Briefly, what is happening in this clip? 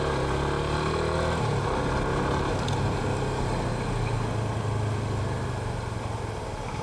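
Yamaha FZ25's 249 cc single-cylinder engine under way at low revs.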